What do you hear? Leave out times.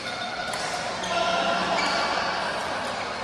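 Badminton doubles play in a hall: sharp racket hits on the shuttlecock scattered through, and shoes squeaking on the court floor, over a faint murmur of voices.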